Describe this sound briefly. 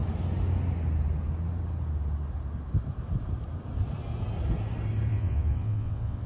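Road traffic: cars passing on the street, a low engine and tyre rumble that swells and fades with each car.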